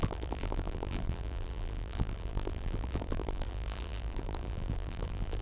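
Computer keyboard typing: quick, irregular key clicks, with a low steady hum underneath.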